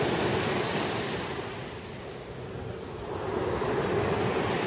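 Sea surf washing on a sandy beach: a steady rush of surf noise that eases about halfway through, then swells again.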